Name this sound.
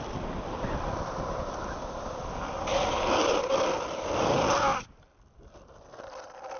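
longboard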